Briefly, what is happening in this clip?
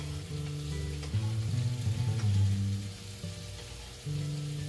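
Melted butter sizzling in a stainless steel frying pan over a gas flame as a spoon bastes it over a swordfish fillet with thyme and garlic.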